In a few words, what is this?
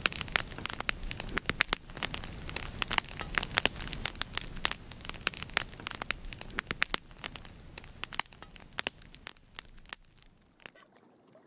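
crackling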